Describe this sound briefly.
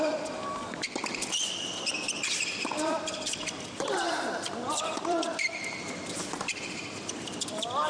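A long tennis rally.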